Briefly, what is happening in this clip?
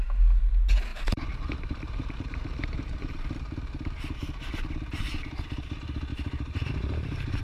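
Dirt bike engines running and revving.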